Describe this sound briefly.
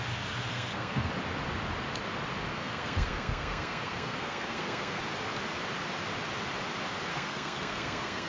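Steady rushing outdoor noise, even and unbroken.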